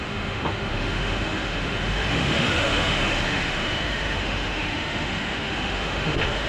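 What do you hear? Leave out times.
Jeep Wrangler JK engine idling steadily.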